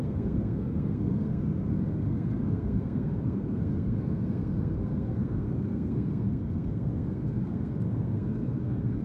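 Steady low rumble of cabin noise inside a Boeing 737-800 on approach: air rushing past the fuselage and the drone of its CFM56 engines, even throughout.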